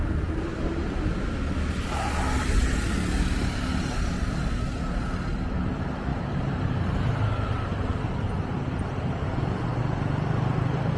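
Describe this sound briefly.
Road traffic on a city street: a steady rumble of passing engines and tyres.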